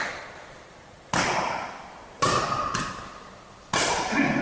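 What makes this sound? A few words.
badminton racquet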